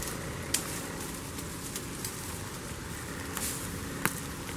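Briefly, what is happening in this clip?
A goat browsing in a shrub, tearing at and chewing leaves and twigs: a few sharp snaps and crunches.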